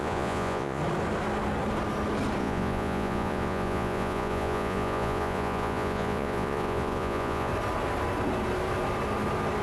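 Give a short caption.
Tobu 9000 series armature-chopper-controlled electric train running at steady speed, heard from inside a motor car: wheels on the rails with a steady hum.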